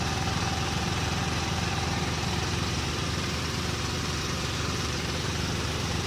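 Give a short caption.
Engine of a traditional oil-well drilling rig running steadily, with a fast even pulsing.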